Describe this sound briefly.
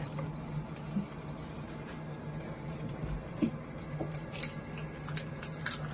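Hand screwdriver turning out the screws of a door latch faceplate on the door edge.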